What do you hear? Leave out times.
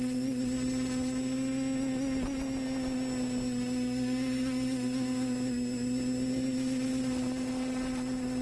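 Quadcopter's electric motors and propellers humming steadily in flight, heard close up from on board, one strong low tone with overtones whose pitch wavers slightly.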